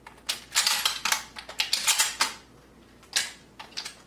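Dummy shotshells being pulled from a plastic belt carrier and thumbed into a shotgun's magazine tube through the loading port: a fast run of clicks and clacks in several bunches as the shells snap past the shell latch.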